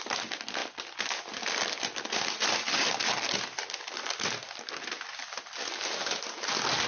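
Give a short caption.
Paper wrapping around folded clothes being opened and handled, a continuous crinkling and rustling made of many small crackles.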